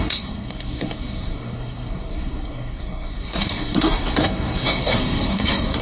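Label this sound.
air rifle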